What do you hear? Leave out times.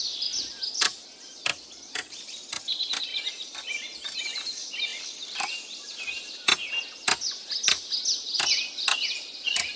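Small birds chirping over a steady outdoor background.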